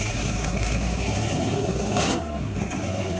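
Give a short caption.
1972 Ford pickup's engine idling through its exhaust, blipped up and back down several times.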